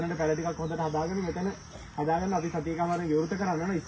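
A man speaking Sinhala, with a short pause about halfway through. A steady faint high hiss lies underneath.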